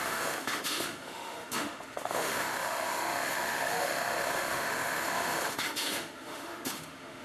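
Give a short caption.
Hightex automatic pattern sewing machine stitching leather in a clamp frame, running at high speed as a steady, rapid mechanical chatter over a low hum.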